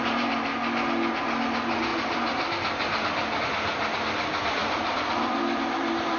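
2-8-0 steam locomotive No. 734 working hard under load, its exhaust a steady heavy roar. The steam whistle sounds over it in long blasts: one long blast, a short one about four seconds in, then another long one starting near the end.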